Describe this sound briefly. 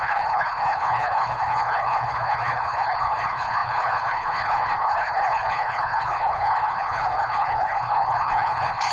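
Steady running noise of a Class 201 'Hastings' diesel-electric multiple unit under way, heard from inside its rear cab: an even mix of train noise with a steady low hum underneath and a few faint knocks.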